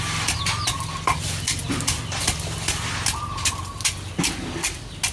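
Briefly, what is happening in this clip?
Wooden pestle striking in a stone mortar: a few scattered strikes.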